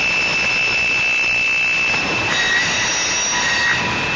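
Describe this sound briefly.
Freight train's covered hopper cars rolling past on steel rails with a steady rumble.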